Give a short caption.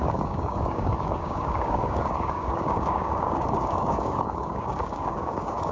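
Steady rush of wind on the microphone mixed with fat tyres rolling over a gravel road, from a VoltBike Yukon 750 electric fat-tire bike being ridden along.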